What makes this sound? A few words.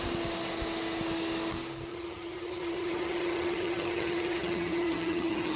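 vacuum cleaner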